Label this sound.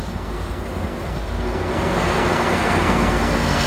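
commuter train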